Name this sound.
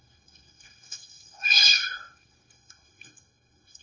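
cat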